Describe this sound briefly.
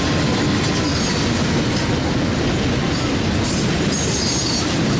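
CSX double-stack intermodal freight train's well cars rolling past, a steady loud rumble of steel wheels on rail, with a few faint thin whines that come and go.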